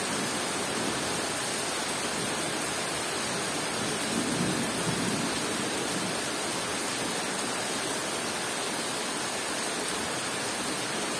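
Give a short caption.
Steady heavy rain falling on forest foliage.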